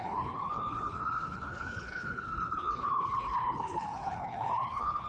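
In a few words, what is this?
siren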